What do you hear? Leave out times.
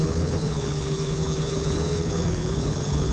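Huanqi H899b quadcopter's electric motors and propellers buzzing close up, several pitches wavering up and down together as the motor speeds change in flight.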